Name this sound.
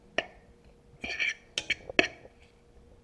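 fork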